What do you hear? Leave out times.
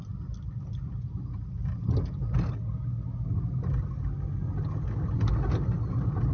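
Car cabin noise while driving: the engine and tyres run steadily, heard from inside the car.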